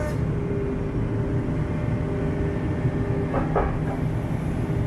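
Excavator engine and hydraulics running under load with a steady whine while its demolition crusher bites into a concrete loading ramp, with crunches of breaking concrete about three and a half seconds in and again near the end.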